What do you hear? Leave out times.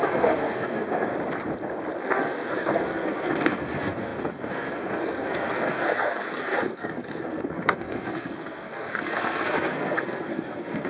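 Water rushing and splashing along a sailing kayak's hull under way, with strong wind buffeting the microphone. The noise is continuous and rises and falls in loudness.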